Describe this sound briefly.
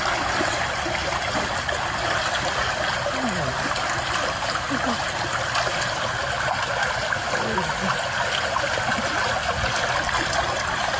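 Shallow stream of water flowing steadily.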